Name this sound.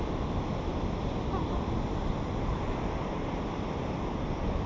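dog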